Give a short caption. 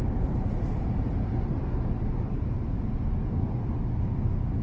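Steady low rumble of road and engine noise inside an Audi A5's cabin at road speed.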